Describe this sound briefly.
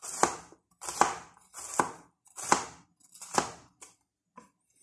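Chef's knife chopping red onion finely on a plastic cutting board.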